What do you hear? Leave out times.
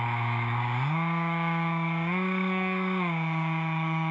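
Electric motor and propeller of a foam RC plane heard from its onboard camera, running steadily.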